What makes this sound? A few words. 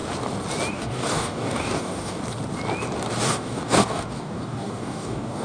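plastic bag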